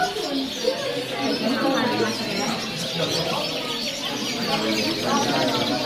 pet shop birds in Madrid Spain
recording made in a pet shop of birds in Madrid Spain